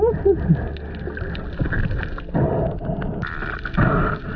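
Muffled underwater sound picked up by a camera held below the surface: a steady low rumble of water with gurgling. A few short rising-and-falling tones come in the first second.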